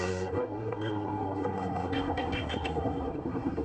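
Yamaha XJ6 motorcycle's inline-four engine running steadily at an even cruising speed through its aftermarket exhaust. A brief rush of noise at the start.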